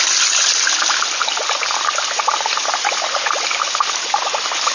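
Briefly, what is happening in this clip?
Mountain spring water trickling and splashing over rocks in a shallow rocky rivulet, a steady hiss of running water.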